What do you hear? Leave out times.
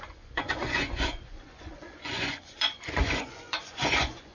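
Threaded collar nut of an adjustable steel shoring prop being turned by hand: irregular metal clinks and knocks as the steel bar through the nut strikes the nut and tube, with scraping of steel on the thread between them.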